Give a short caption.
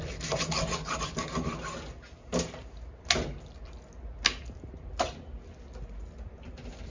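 A large knife cutting up a skinned rabbit on a wooden chopping block: rasping, sawing cuts through meat and bone, broken by about five sharp chopping knocks.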